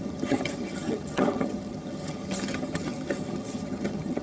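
Handling of a DVD box set: one sharp tap or knock about one and a half seconds in, then soft scratches and light taps of fingers on the box as it is turned.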